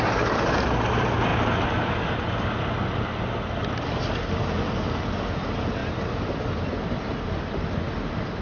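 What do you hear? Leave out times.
The 16-cylinder EMD two-stroke diesel of a WDP4 locomotive humming at low revs as the passenger train eases along at low speed, with a steady rushing rumble of rolling coaches.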